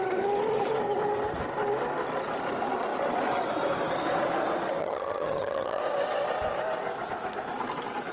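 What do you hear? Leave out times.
Whine of a scale RC crawler's electric drivetrain (Novak 18.5 brushless motor driving an Axial transmission), wavering up and down in pitch as the truck crawls along a dirt trail, with a few faint low thumps.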